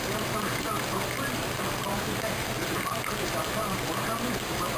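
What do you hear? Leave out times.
A stirring stick scraping and clicking faintly against a small plastic medicine cup as loose eyeshadow pigment is mixed with rubbing alcohol into a liquid, over a steady low hum.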